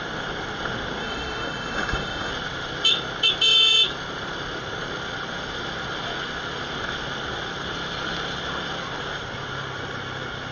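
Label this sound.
scooter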